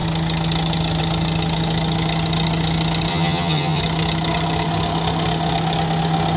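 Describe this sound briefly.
Belarus 510 tractor's four-cylinder diesel engine running steadily under load while it pushes soil with its blades.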